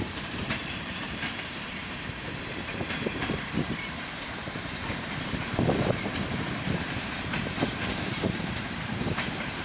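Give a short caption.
Freight train's covered hopper cars rolling past with a steady rumble, steel wheels clacking over rail joints in repeated clusters.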